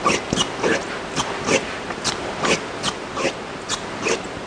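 Oil-filled coil-over shock absorber from a 1/8-scale HSP monster truck, pumped by hand with its end pressed on a paper-covered table, giving short sharp clicks about two to three times a second as it is tested.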